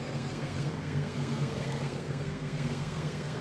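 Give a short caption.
Race car engines running together on a dirt oval in a steady, loud drone.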